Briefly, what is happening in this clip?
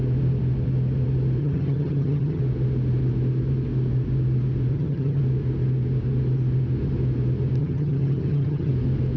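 ATR turboprop's engine and six-bladed propeller heard inside the cabin beside the propeller: a loud, steady drone with a strong low hum as the plane moves on the ground.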